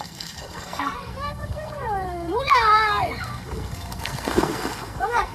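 Young children's high voices calling out, loudest about two and a half seconds in, then a splash of shallow muddy water a little before the end as a child slides off the bank into it.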